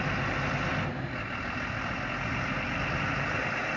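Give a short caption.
Large farm tractor's diesel engine running steadily.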